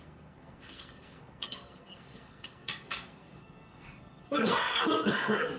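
A few small clicks of fingers against a porcelain bowl, then a toddler coughing several times in a burst lasting about a second and a half, starting about four and a half seconds in, while she is eating.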